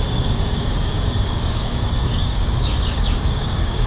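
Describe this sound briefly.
Cicadas buzzing in a steady high-pitched drone over a low background rumble, with a few faint short bird chirps.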